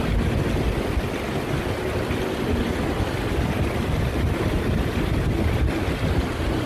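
Shallow river water running over stone blocks, a steady rushing, with wind rumbling on the microphone.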